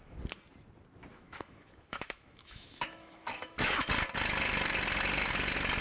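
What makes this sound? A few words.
impact wrench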